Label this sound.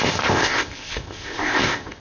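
paper packaging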